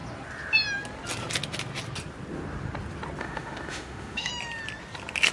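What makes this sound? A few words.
cat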